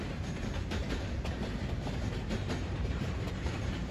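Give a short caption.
Double-stack intermodal freight train rolling past: a steady rumble of steel wheels on rail from the container well cars, with scattered clicks as the wheels cross rail joints.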